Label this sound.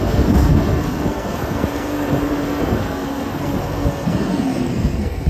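tractor engine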